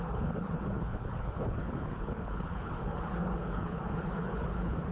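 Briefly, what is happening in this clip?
Steady rush of wind over the onboard camera's microphone, mixed with the hum of road-bike tyres on pavement at racing speed.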